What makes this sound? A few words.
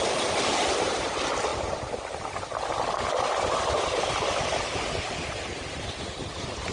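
waves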